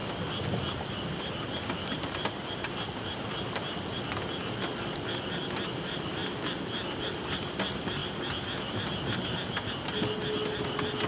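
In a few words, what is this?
night chorus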